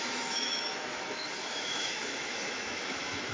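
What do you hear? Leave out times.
A departing passenger train of double-deck coaches rolling past along the platform, wheels running over the rails with repeated short high squeals.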